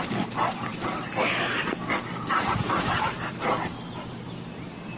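Two dogs play-fighting: their breathing and scuffling come in irregular short bursts, which go quieter after about four seconds.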